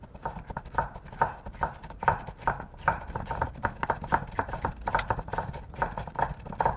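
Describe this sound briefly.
Chef's knife chopping bell peppers on a wooden cutting board.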